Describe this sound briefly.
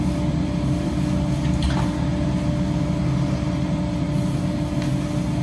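Steady low mechanical hum, constant in pitch, with a couple of faint light taps.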